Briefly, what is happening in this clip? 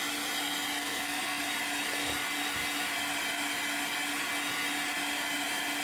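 Small handheld hot-air dryer running steadily, drying freshly applied chalk paste: an even whir with one constant hum under a hiss.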